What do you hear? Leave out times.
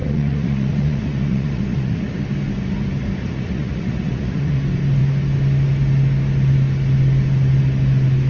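Boeing 787-10's GEnx turbofan engines running at taxi power, heard inside the cabin as a steady low drone and hum.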